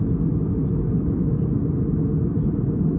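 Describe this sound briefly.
Steady low drone inside a jet airliner's cabin in flight: engine and airflow noise, even and unbroken.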